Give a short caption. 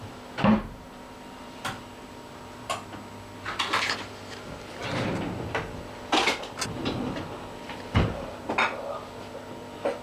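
Irregular clicks, knocks and short rustles of paper and cards being handled on a table, about a dozen in all, over a faint steady hum.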